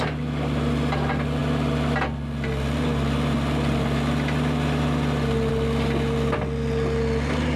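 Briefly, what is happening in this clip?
New Holland skid steer loader's diesel engine running hard as the loader works, its pitch shifting several times as it lifts and moves logs on its forks. A few wooden knocks of logs shifting and dropping.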